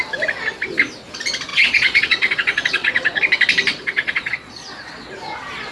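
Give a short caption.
Budgerigars chirping and chattering.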